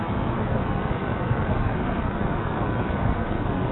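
Steady wind noise on the microphone, with a faint steady high tone running underneath.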